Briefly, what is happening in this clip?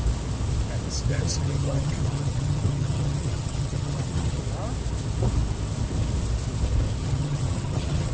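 Cabin noise of a car driving on a wet road: a steady low rumble with the hiss of tyres on wet pavement and rain on the windshield.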